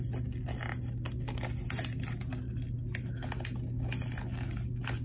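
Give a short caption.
Paper being folded and creased by hand: faint scattered crinkles and rustles over a steady low hum.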